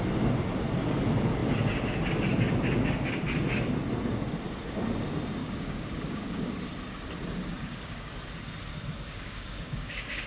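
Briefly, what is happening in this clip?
City street traffic: a vehicle passes close by.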